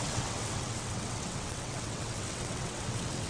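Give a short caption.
Heavy ocean surf breaking against the foot of the sea cliffs: a continuous rushing noise that swells and eases several times as the waves come in.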